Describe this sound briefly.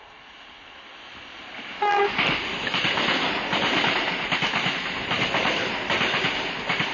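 Class 318 electric multiple unit approaching and passing at speed.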